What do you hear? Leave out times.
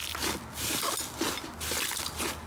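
Blue non-sticky 'tofu dregs' slime being pressed and kneaded by hand, giving a string of squishy crackles and pops.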